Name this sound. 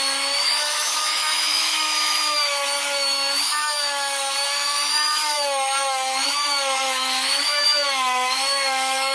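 router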